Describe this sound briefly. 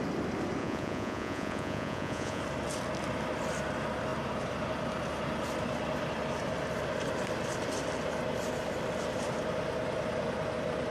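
Semi truck's diesel engine idling with a steady, continuous drone.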